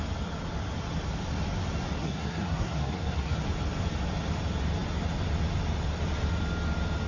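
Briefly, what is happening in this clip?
Steady low drone of a bus engine and road noise, heard from inside the cab of an AC sleeper coach cruising on a highway.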